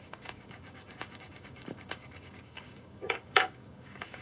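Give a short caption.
Wax crayon colouring on paper: a run of quick scratchy strokes.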